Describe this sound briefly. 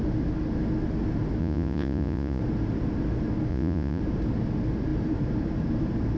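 Steady cabin noise of a Boeing 777-200ER in flight during descent: the drone of its Rolls-Royce Trent 892 engines and air rushing past the fuselage, with a steady low hum and no change throughout.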